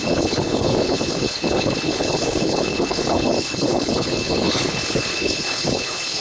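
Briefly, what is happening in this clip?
Gas welding torch flame burning with a steady hiss as a filler rod is fused into a seam on a steel motorcycle silencer.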